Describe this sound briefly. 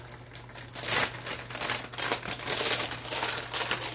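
Hand-turned pepper mill grinding black peppercorns.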